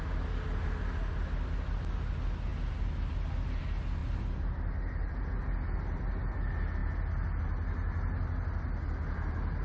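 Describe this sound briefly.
A tractor-trailer rolls slowly past at close range, with a steady deep rumble from its diesel engine and tyres.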